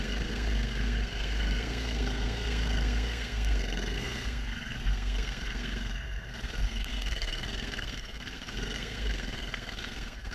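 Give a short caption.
KTM 690 Enduro R's single-cylinder engine running as the bike is ridden along a dirt trail, the throttle rising and falling.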